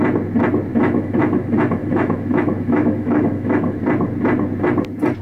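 Fetal heartbeat played through an ultrasound scanner's Doppler speaker: a fast, even pulse of about 158 beats a minute. It stops about half a second before the end.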